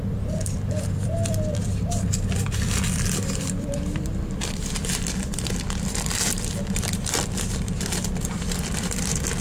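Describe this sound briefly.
Thin white paper wrapping crinkling and rustling as it is unfolded by hand.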